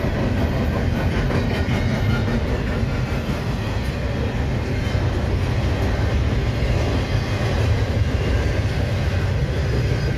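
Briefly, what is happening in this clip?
Double-stack intermodal freight cars rolling past: a steady rumble of steel wheels on the rails.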